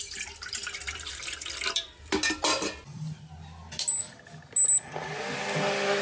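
Milk pouring from a jug into a steel pot, then two sharp clanks. A wall switch clicks on, an induction cooktop gives two short high beeps, and from about five seconds in its fan hum starts with a rising tone.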